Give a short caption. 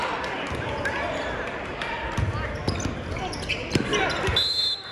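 Basketball being dribbled on a hardwood gym floor, a run of sharp bounces, under the echoing chatter and shouts of a crowd in a gymnasium.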